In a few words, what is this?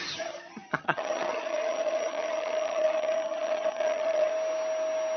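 electric motor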